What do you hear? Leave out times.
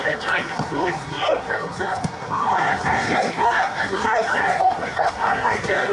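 Players' and spectators' voices shouting and calling across a football pitch.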